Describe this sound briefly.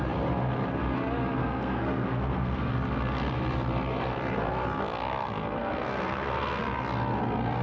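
Several racing side-by-side UTV engines running hard together, their pitches rising and falling over each other as they accelerate and lift through the dirt track's jumps and turns.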